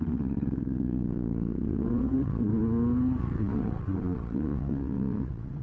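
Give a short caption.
Small motorcycle engines, the nearest being a KTM EXC 125 two-stroke, idling steadily.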